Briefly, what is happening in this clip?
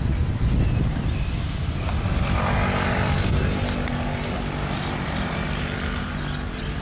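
Steady low outdoor rumble.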